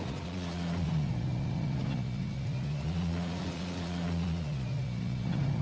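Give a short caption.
Ford Fiesta rally car engine idling.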